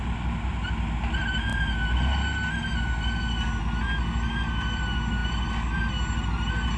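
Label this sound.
construction machinery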